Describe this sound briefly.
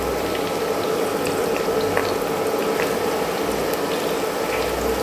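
Chicken pakoda pieces deep-frying in hot oil in an aluminium kadai: a steady bubbling sizzle with scattered small pops, over a faint steady hum. A utensil knocks against the pan just after it begins.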